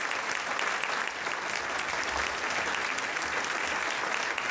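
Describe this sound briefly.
Audience applauding.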